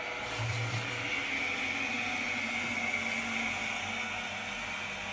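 Electric milk pump running steadily with a high whine, sucking milk out of a steel milk can through a hose.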